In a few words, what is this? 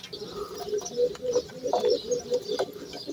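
pigeon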